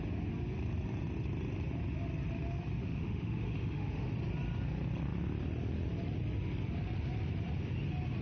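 Heavy traffic of small motorcycles, with a few cars mixed in, passing steadily at close range, their engines running in a continuous dense drone.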